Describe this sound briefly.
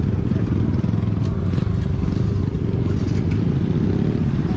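Sport motorcycle engines running at low speed: a steady low rumble.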